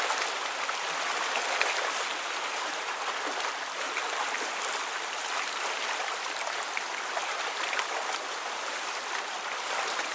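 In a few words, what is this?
water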